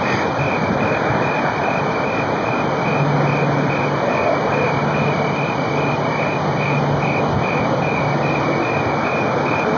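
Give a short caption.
Crickets chirping in a steady, even rhythm.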